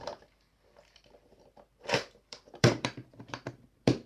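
Things being handled and packed away close to the microphone: a run of sharp clicks and knocks with some rustling, the loudest about two, three and four seconds in.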